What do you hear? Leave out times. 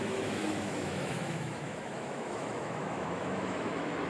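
Steady hum of road traffic.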